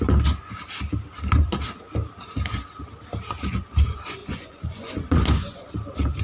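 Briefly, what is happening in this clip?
Hands kneading tapioca-starch dough in a plastic bowl, being worked until smooth and no longer sticky. Irregular thumps and knocks of dough and hands against the bowl, with rubbing and scraping in between.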